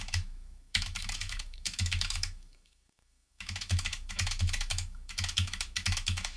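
Typing on a computer keyboard: quick runs of keystrokes, with a pause of about a second midway.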